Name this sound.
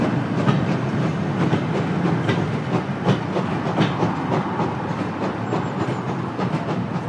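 train wheels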